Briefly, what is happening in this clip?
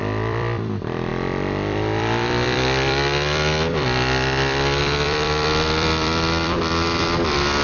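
Honda Sonic 150R's single-cylinder 150 cc engine through an aftermarket Proliner exhaust, running at low, fairly steady revs.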